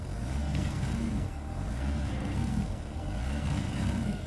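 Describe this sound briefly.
Snowblower engine running steadily under load while it cuts through deep snow.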